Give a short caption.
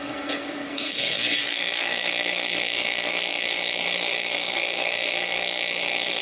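AC TIG welding arc on a 16-gauge aluminum tube.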